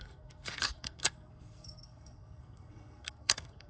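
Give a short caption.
Winchester Model 1894 lever-action rifle being handled and its action worked.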